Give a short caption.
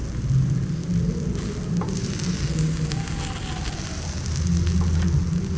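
Takoyaki batter sizzling in a hot takoyaki pan, with a few light clicks of a metal skewer turning the balls, over a steady low rumble.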